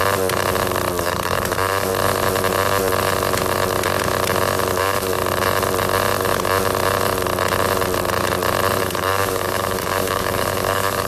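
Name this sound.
motorcycle engine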